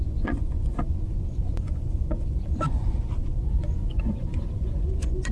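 Scattered light clicks and taps from hands working a tin can, string and wooden sticks, the sharpest just under half a second in, over a low steady rumble.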